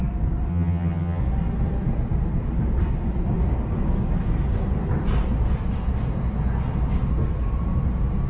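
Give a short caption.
MARTA rapid-transit train heard from inside the car: a steady low rumble of wheels on rail, with the motors' whine rising slowly in pitch as the train gathers speed out of the station.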